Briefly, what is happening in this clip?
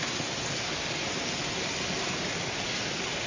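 Steady, even hiss of room tone.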